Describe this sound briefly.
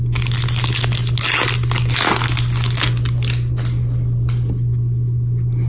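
Foil wrapper of an Upper Deck hockey card pack being torn open.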